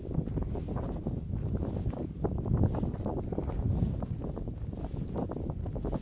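Wind buffeting the microphone outdoors, an uneven, gusty low rumble.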